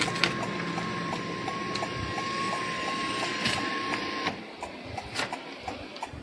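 Honda City's electric sunroof motor running as the roof slides open after a one-touch press: a steady whine with a quick, even ticking, stopping about four seconds in as the roof reaches the end of its travel.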